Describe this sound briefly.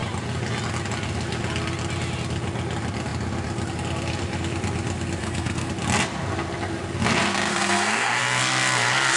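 Harley-Davidson V-Rod Destroyer drag bike's V-twin idling at the starting line.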